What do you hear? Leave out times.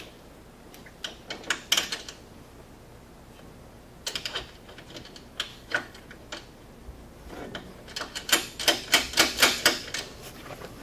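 Hand ratchet clicking in short bursts as the bolts of a sway-bar bushing clamp are run in, with a few metal clinks.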